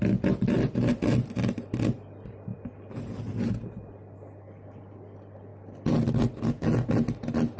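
Serrated blade sawing through corrugated cardboard in rapid back-and-forth rasping strokes. The strokes pause briefly in the middle and pick up again about six seconds in.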